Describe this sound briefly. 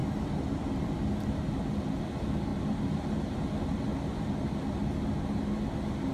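Steady engine drone and road noise of a vehicle driving, heard from inside the cab.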